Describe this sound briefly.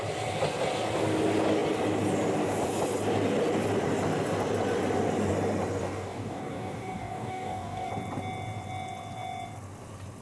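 Ohmi Railway electric train running past on the track and drawing away, wheels rumbling and clattering over the rail joints.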